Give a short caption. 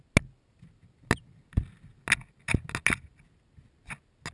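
Chicks' beaks pecking at the camera's housing.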